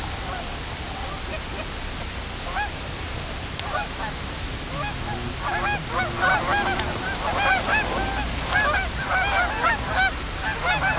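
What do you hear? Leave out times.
Flock of snow geese calling in flight.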